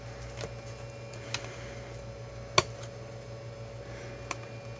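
Four light clicks and taps from tools and plastic parts being handled while taking a laptop apart; the third, near the middle, is the loudest. A faint steady hum runs underneath.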